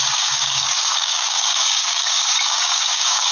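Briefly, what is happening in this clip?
Whole round scad (galunggong) shallow-frying in hot oil in a pan: a steady sizzle of spitting oil.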